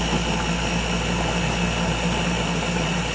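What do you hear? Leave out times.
A few clicks and knocks as the motor head is fitted onto a small press-top blender jar.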